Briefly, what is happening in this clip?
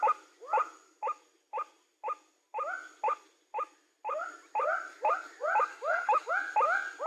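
White-breasted waterhen calls.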